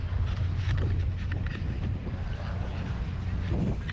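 Wind rumbling steadily on the microphone of a camera carried on a moving mountain bike, with a few light clicks and rattles from the bike rolling over a rough street.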